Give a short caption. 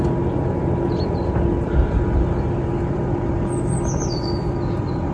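Wild birds chirping and calling in short, scattered notes.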